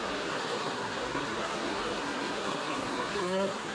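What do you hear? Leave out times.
Small stream in high flow rushing over rocky riffles: a steady rush of white water.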